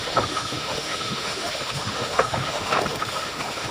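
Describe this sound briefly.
Scattered light knocks and clacks of hollow bamboo poles being handled and set onto a bamboo platform.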